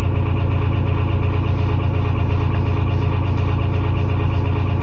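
A steady, low mechanical hum.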